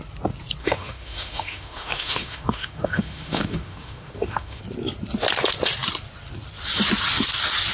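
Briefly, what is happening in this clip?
Macaques biting and chewing leaves and stems close by, a string of crisp crunching clicks.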